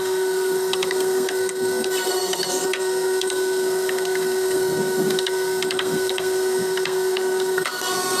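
Wooden mallet knocking on a wood chisel, irregular sharp taps as a mortise is chopped into a hardwood board, over a steady mechanical hum.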